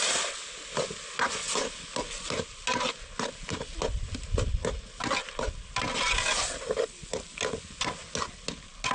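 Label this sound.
ladle and pot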